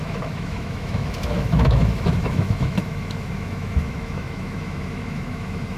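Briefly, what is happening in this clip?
Diesel engines of a Tata Hyva tipper truck and a JCB 3DX backhoe loader running steadily while the truck's hydraulic tipper raises its loaded body. A few sharp knocks break through now and then.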